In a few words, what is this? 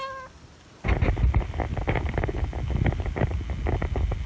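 animal call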